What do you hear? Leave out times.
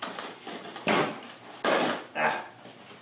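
Styrofoam packing and packed parts being handled and pulled apart: a series of irregular rubbing, scraping and knocking sounds.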